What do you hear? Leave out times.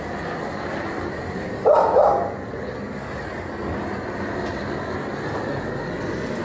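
Dogs barking.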